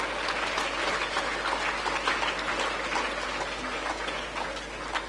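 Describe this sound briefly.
Audience applauding.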